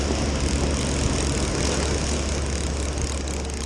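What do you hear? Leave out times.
Surf breaking and washing over boulders, with wind buffeting the microphone.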